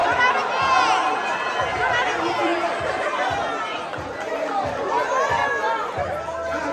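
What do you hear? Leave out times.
Crowd of many people talking and shouting at once in a large hall, overlapping voices with a few high-pitched shouts.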